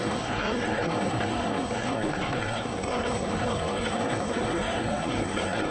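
Famag Grilletta electric spiral dough mixer running steadily, its motor and gears humming as the spiral hook turns through flour and water to mix pizza dough.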